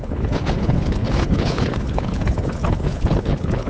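Wind buffeting the microphone: a loud, unsteady low rumble with crackling gusts.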